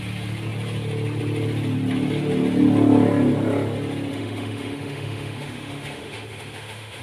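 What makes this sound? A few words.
scooter engine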